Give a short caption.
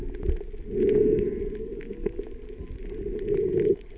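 Muffled underwater sound picked up through a camera's waterproof housing: steady water rush with low, wavering moans that slide up and down in pitch, and scattered faint clicks.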